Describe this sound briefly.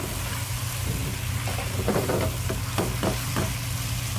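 Food sizzling in a hot pan while a metal utensil repeatedly clinks, knocks and scrapes against it in an irregular stirring rhythm, over a steady low hum.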